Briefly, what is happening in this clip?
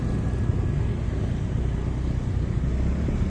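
Wind rushing over the microphone of a moving motorcycle, with the engine running steadily underneath along with road noise.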